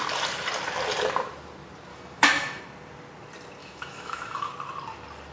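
Water poured from a glass measuring cup into a drip coffee maker's water reservoir, tapering off about a second in. A single sharp knock follows, then a faint second pour of water into the measuring cup.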